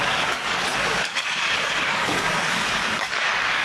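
Ice hockey play in an echoing indoor rink: skates scraping over the ice under a steady arena hiss, with sharp clacks of stick and puck, one about a second in and a louder one about three seconds in.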